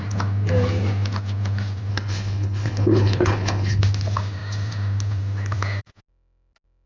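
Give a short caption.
Thick yogurt-and-spice marinade being mixed by hand in a stainless steel bowl: irregular wet scrapes and clicks against the metal over a steady low hum.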